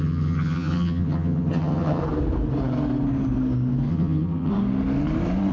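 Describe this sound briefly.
Supercar engine, seemingly the Ferrari 458 Italia's V8, rolling at low speed and being blipped, its exhaust note rising and falling several times.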